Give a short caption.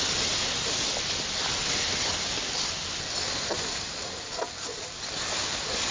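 Spiced onion-tomato paste sizzling in hot oil in a metal kadai, with a spatula stirring it and scraping and tapping against the pan now and then. This is the bhuna (kosha) stage: the masala being fried down in the oil.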